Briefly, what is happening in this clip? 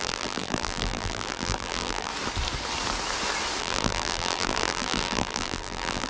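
Mountain bike tyres rolling over wet fallen leaves: a steady crackling hiss dotted with small clicks and rattles from the bike, with irregular low bumps and rumbles from the rough track under the handlebar camera.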